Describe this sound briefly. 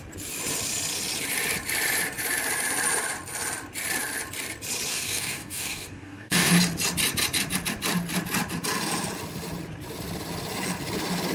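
A hand-held turning chisel cutting a spinning wooden blank on a wood lathe: a continuous scraping, shaving hiss with a few sudden breaks.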